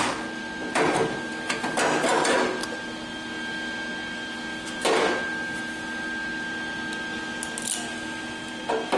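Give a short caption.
Steel locking pliers clicking and knocking against a car door's sheet-metal skin as they are clamped and repositioned.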